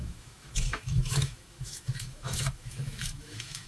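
Blue glitter slime being squished and kneaded by hands, giving a series of short sticky clicks and pops about every half second.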